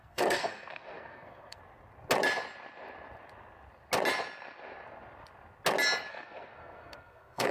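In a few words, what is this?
pistol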